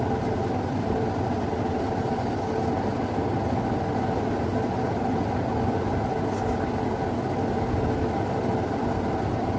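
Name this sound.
machine hum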